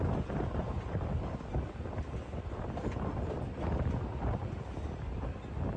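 Wind buffeting the microphone over the rumble and clatter of a moving passenger train's wheels on the rails.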